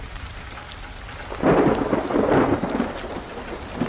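Steady rain ambience with a rumble of thunder that swells up about one and a half seconds in, then fades back into the rain.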